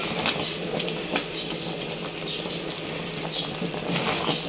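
Champorado (rice and cocoa porridge) boiling in an aluminium pot, with a steady bubbling hiss and scattered light clicks and scrapes as a spatula stirs it.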